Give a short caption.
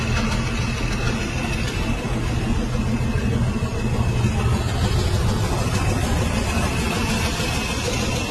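Diesel engines of heavy multi-axle military transporter trucks running, a steady low engine sound.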